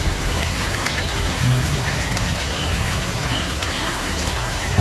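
Floodwater runoff running and trickling steadily over wet ground.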